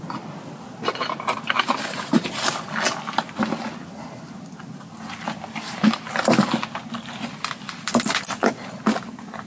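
Footsteps crunching through dry leaves, twigs and loose stone debris, in uneven clusters with sharp cracks. The loudest crack comes about six and a half seconds in.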